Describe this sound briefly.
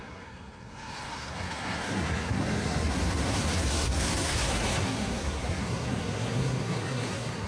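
Vehicles driving through deep flood water at a ford: water splashing and surging around them over the sound of their engines. The sound rises and falls several times as vehicles come through.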